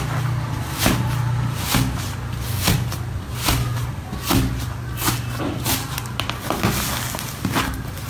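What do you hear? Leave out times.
Hand-squeezed glossy slime giving off wet, sticky clicks and pops.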